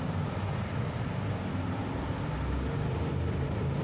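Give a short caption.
Niagara River whitewater rapids rushing: a steady, even low rumble of moving water.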